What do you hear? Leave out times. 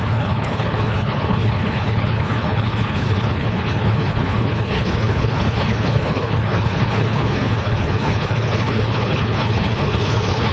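Several Union Pacific diesel-electric locomotives running under power at the head of a freight train, a loud, steady, deep engine drone.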